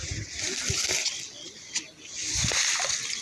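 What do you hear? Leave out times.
Handling noise from a Konger keepnet being set out at the water's edge.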